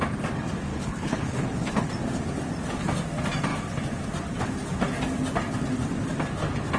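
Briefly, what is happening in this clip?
Train running on rails, its wheels clicking over the rail joints in a steady rhythm over a constant low rumble.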